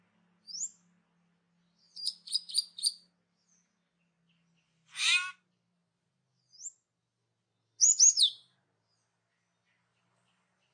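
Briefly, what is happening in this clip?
Asian glossy starling (cucak keling) calling.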